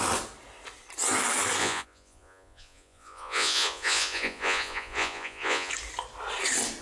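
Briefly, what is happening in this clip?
A person slurping instant ramen noodles in several long, loud slurps, with wet chewing and smacking in between.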